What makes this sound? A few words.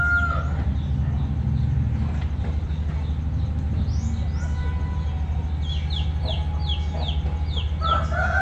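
rooster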